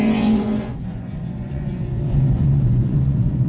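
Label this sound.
car engine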